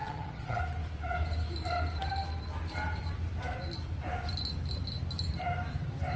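Sleeping puppies whimpering: short, high whines about twice a second over a steady low hum.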